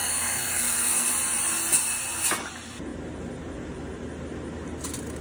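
Corded circular saw running and cutting through a pine board, then stopping about two and a half seconds in. A quieter steady hiss follows.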